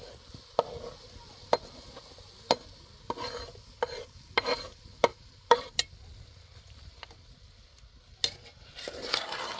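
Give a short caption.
Meat frying and sizzling in an aluminium pot over a wood fire, with a metal ladle clinking and scraping against the pot at irregular moments and a few short louder rushes. Chopped onion is tipped into the pot from a wooden board.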